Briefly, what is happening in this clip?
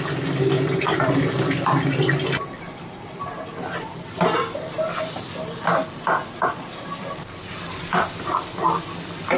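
Steel ladle clinking and scraping against a metal pan while thick taro-leaf mash with fried hilsa pieces is stirred, in many short knocks.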